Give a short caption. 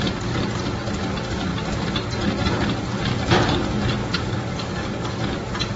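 Homemade magnet-driven flywheel engine running.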